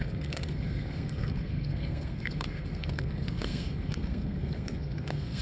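Stray cats crunching dry kibble, heard as irregular sharp clicks, the loudest just after the start, over a steady low background rumble.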